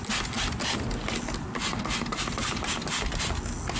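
Hand trigger spray bottle squirting cleaner onto a rusty steel bumper: a quick, irregular series of short spritzes.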